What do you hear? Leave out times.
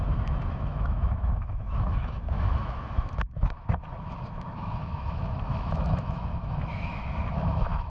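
Gale-force wind buffeting the microphone in a heavy, continuous rumble, with a few sharp knocks from gear on deck.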